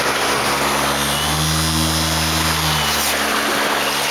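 24 V electric trolling motor, run from two 90 W solar panels with its propeller out of the water, giving a steady whirring hum. Its pitch shifts about one and a half seconds in and settles back about three seconds in: the motor's speed follows the power coming from the panels, and it slows when they are shaded.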